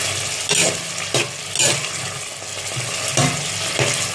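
A utensil stirring diced potatoes and tomatoes in a metal pot, knocking and scraping against the pot several times, over the steady sizzle of the vegetables simmering in oil and boiling water.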